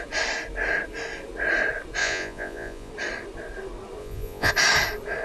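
A person panting, out of breath: a run of quick, audible breaths, about one every half second, with two louder breaths near the end.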